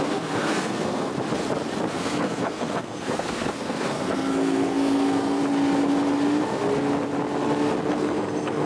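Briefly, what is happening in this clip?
Yamaha V6 150 two-stroke outboard running at speed, its steady tone coming and going at times over the rush of the churning wake and wind buffeting the microphone.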